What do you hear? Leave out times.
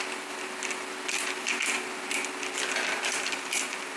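Toy pinwheel clicking and rattling as a cat bites and bats at it: irregular sharp clicks in clusters with short pauses, over a faint steady hum.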